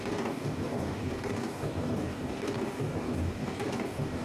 This is the sound of an old printing press at Williams Press Ltd., Berkshire. It is an old type of Litho press with large clunky metal parts, and dates from somewhere between early - mid twentieth century.